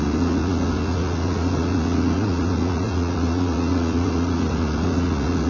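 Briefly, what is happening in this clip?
Steady low hum with a faint hiss of room background noise, unchanging throughout, with no distinct event.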